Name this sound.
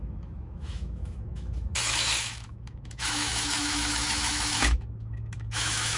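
power tool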